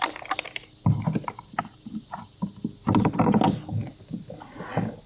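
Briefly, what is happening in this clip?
Plastic mirror housing knocked and clicked into place against the hull of a Sea-Doo Spark.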